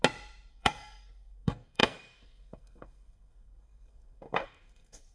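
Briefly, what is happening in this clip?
Soft-faced mallet striking a wooden crosspiece to seat it in the chair frame.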